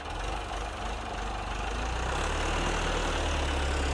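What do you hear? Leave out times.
Perkins diesel engine of an old Massey Ferguson MF50E backhoe running steadily.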